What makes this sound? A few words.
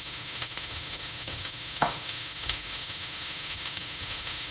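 stir-fry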